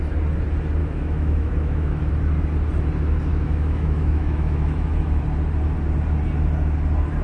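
Passenger ferry's engines running, a steady low drone that holds even throughout.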